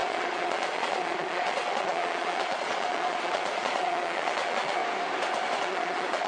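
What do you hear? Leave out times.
A Japanese level-crossing warning bell rings steadily while a ten-car Sotetsu 9000 series electric train runs past over the crossing.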